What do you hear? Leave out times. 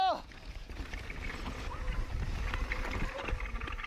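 Wind buffeting the bike-mounted camera's microphone, mixed with tyres rolling and rattling over a dirt trail during a fast mountain-bike descent, loud and mostly low-pitched throughout.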